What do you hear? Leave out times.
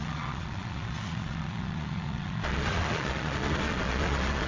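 A steady low engine drone.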